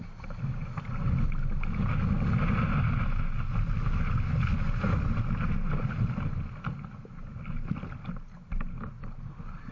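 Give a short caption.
Surf water rushing and splashing around a kayak's bow and paddle strokes as it paddles through small breaking waves, with sharp splashes throughout.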